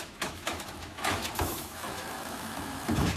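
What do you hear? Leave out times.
Automated side-loader garbage truck working at the curb.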